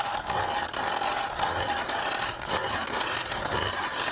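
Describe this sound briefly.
Hand ice auger's steel blades cutting into thick lake ice, a steady scraping grind as it is cranked round.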